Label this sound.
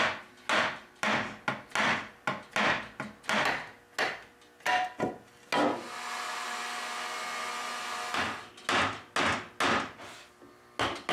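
mallet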